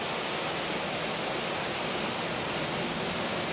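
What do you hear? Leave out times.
Fast-flowing river water rushing over rocks in white water: a steady, unbroken roar.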